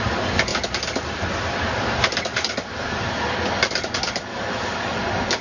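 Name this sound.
train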